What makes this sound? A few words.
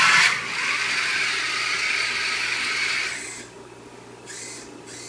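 robot motors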